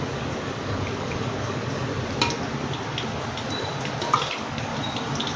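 Cooking oil heating in a kadhai over a gas flame: a steady hiss with two faint ticks, the oil nearly hot enough for frying spices.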